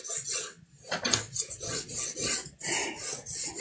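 Charcoal pencil scratching on toned drawing paper in faint, quick sketching strokes, about four a second.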